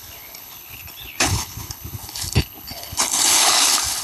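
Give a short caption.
Garden hoe dragging and chopping through loose soil in scattered strokes, as sweet potatoes in a raised bed are covered over.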